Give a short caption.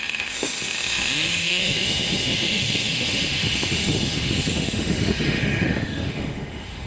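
Radio-controlled floatplane model's motor and propeller opening up from low throttle.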